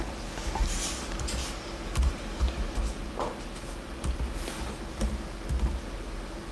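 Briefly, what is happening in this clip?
Typing on a computer keyboard: light, irregular keystrokes and clicks as numbers are entered, over a faint low hum.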